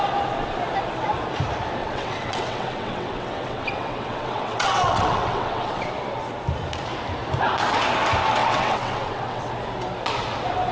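Badminton rally in an indoor arena: a shuttlecock struck by rackets with several sharp, widely spaced hits over a steady murmur of the crowd. Near the end the crowd noise swells into cheering as a point is won.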